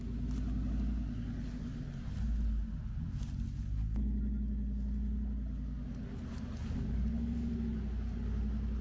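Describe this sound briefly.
Dodge Ram 1500's 5.7 Hemi V8 revving up and down repeatedly as the pickup pushes through deep mud ruts.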